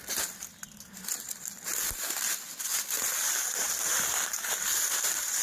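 Footsteps crunching and crackling over loose gravel and forest litter, irregular, with a sharp click about one and a half seconds in; quieter at first, then steadier.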